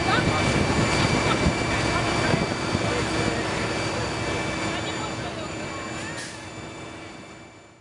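Steady whine and rumble of a jet aircraft's turbine running, with several high steady tones in it and people's voices faintly over it; it fades out near the end.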